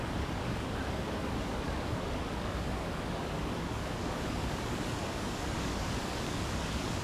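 Steady rush of a fast, shallow river running over rocks and stones.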